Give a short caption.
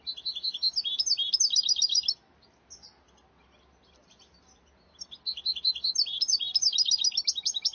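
Male European goldfinch singing.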